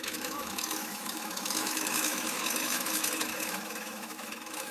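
Manual push reel mower being pushed, its spinning cylinder blades cutting tall grass with a steady mechanical whirring clatter, loudest in the middle.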